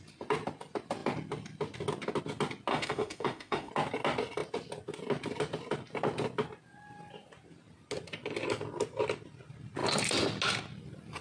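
Quick, irregular metallic clicking and rattling of hand tools and small parts being handled on a scooter engine. It pauses briefly about seven seconds in, and a few louder knocks come near the end.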